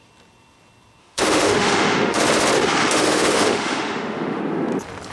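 MG-34 German belt-fed machine gun, chambered in 7.92×57mm Mauser, firing fully automatic from its bipod. It goes off about a second in as one long burst of rapid shots, with two brief breaks.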